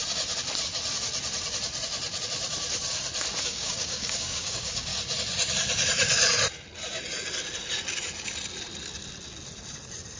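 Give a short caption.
HSP Pangolin 1/10-scale RC rock crawler's electric motor and gears whining with a steady high hiss as it drives close by through tall grass.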